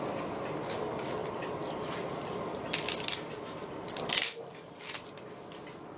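Dry wood splinters and shavings crunching and snapping in the hands as kindling is laid, with a few sharp crackling crunches about two and a half and four seconds in, over a steady background hiss.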